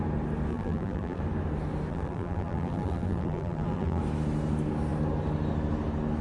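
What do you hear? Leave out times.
Large container ship's machinery giving a steady low drone of several hum tones over a rumble, growing slowly louder as the ship passes close.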